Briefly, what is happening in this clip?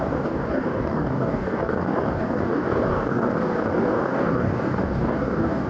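Heavy rain falling on floodwater: a steady, muffled hiss of water.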